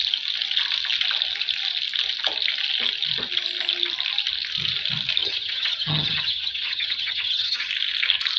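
Besan-battered fish pieces deep-frying in hot oil in a steel pan: a steady sizzling hiss of bubbling oil. About halfway through come a few low knocks as a slotted spatula turns the pieces.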